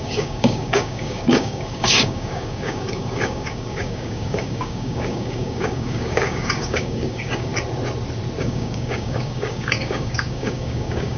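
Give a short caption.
A person biting and chewing raw sweet potato.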